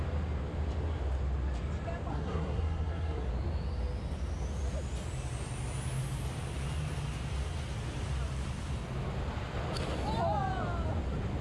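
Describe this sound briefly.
River-rapids raft ride running through churning water: a steady, loud rush with a heavy low rumble from the water and ride machinery.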